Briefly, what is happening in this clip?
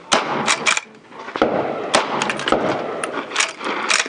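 A reproduction Winchester 1866 lever-action rifle being fired in a timed stage.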